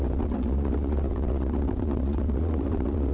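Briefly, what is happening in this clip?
Motorcycle engine through an SC Project aftermarket exhaust, loud, under way.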